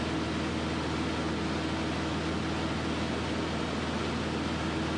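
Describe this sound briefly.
Aero Boero AB-115 light aircraft's single piston engine and propeller running steadily in flight, heard from inside the cockpit as a loud, even drone with a steady low hum.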